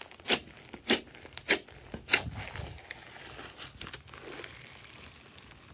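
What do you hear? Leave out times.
Glossy slime being squished, pressed and stretched by hand.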